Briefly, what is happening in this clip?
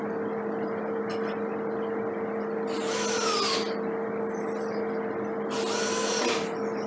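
Cordless drill driving screws in four short bursts, each spinning up and winding down.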